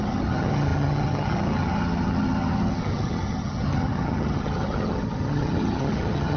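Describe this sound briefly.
2001 Dodge Ram 2500's 5.9-litre 24-valve Cummins turbo-diesel inline-six accelerating through the gears on a 3-inch straight-pipe exhaust.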